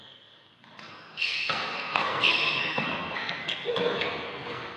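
Badminton rally: rackets strike the shuttlecock in a series of sharp hits a second or two apart, echoing in a large sports hall.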